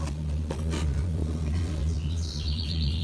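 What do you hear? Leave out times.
Phone camera knocking and scraping against the engine and clutch housing as it is worked into the gap.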